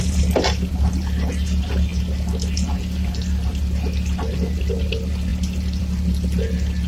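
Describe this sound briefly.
A Jeep's engine idling with a steady low hum while it sits deep in water.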